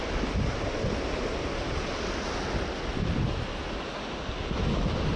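Small surf waves breaking and washing up a sandy beach, with wind buffeting the microphone.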